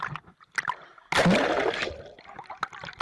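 Pool water splashing and bubbling around a camera in a waterproof case as it dips under the surface, muffled through the case. Crackly splashes run throughout, with a loud rush of water about a second in.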